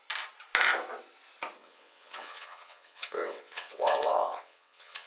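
Ballast housing of a metal halide high bay fixture being pulled apart and handled on a wooden tabletop: a series of knocks and clatters from the casing halves and tools, with a sharp knock about half a second in and louder scraping and clattering about three and a half to four and a half seconds in.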